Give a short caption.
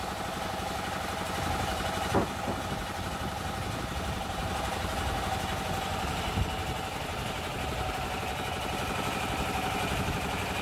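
Belt-driven sawmill band saw and the engine that drives it, running steadily while a log is fed through the blade.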